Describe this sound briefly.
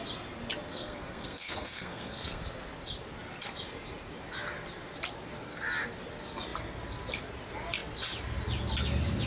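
Eating at a table: a hand working rice on a steel plate and chewing, with occasional sharp clicks.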